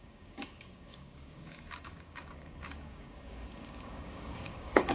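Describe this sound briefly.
Light clicks and taps of crafting by hand at a table, handling fabric pieces and a hot glue gun.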